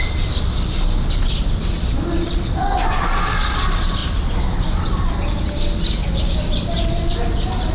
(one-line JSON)
{"title": "大恩公園, Tainan City - in the Park", "date": "2017-02-18 14:40:00", "description": "The sound of birds, Playing snooker", "latitude": "22.97", "longitude": "120.21", "altitude": "26", "timezone": "GMT+1"}